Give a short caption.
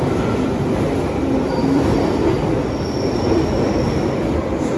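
London Underground Bakerloo line 1972 Stock tube train pulling out of the platform and accelerating past.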